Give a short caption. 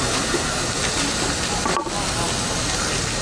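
Knife and braised pig's trotter slices being handled on a wooden cutting board.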